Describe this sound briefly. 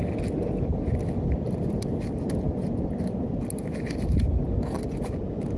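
A small blade scraping debris off a turtle's shell, giving repeated short scratchy clicks over a steady low rumble.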